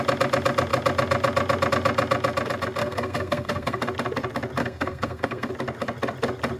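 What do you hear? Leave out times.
Jensen 25 G model steam engine running fast, a rapid steady chuffing clatter of steam exhaust and moving parts.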